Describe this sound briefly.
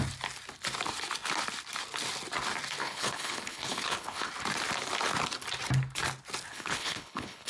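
Packaging crinkling and rustling in the hands as a small fidget toy is unwrapped, with irregular sharp crackles throughout.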